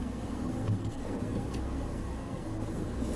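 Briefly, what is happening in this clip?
Car cabin noise heard from inside a car being driven: a steady low engine and road rumble.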